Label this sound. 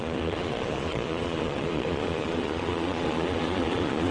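tractor engine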